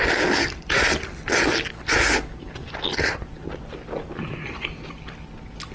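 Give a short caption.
Thick udon noodles slurped up in long, loud pulls, a few spells of short slurps after them, with wet chewing and mouth clicks between.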